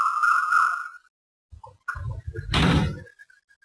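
A drawn-out squeak that rises slightly in pitch over about a second and a half, then after a pause a low rumble and a loud thump about three seconds in.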